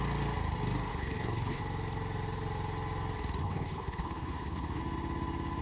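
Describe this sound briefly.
Small engine of an AGROTK YSRT14 mini tracked skid steer running while the machine is driven, its note rising and falling with throttle and load.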